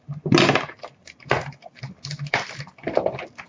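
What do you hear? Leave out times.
Hockey card packs being torn open and their wrappers crinkled, with cards handled between them.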